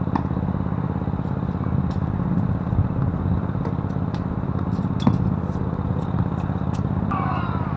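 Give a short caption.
Strong wind buffeting the action camera's microphone in a steady low rumble, with a few sharp pops of tennis balls struck by rackets.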